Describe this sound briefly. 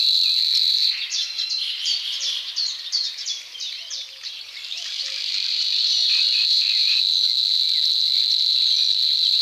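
Savi's warbler reeling: a long, fast, even buzzing trill on one steady high pitch.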